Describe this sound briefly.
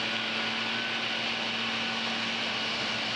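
Engine of an Inter-Drain 1515 HT tracked chain trencher running steadily, a constant mechanical drone with a hissing upper edge.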